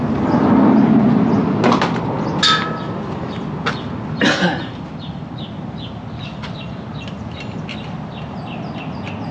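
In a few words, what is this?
metal tools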